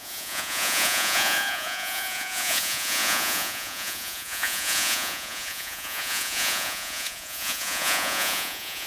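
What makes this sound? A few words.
leaves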